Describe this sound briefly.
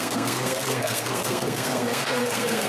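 A 4x4 twisty-puzzle cube being turned rapidly by hand in a speedsolve, its layers clicking and clacking in quick irregular runs. Voices talk in the background.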